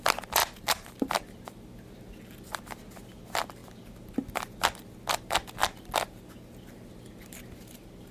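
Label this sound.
Rubik's Cube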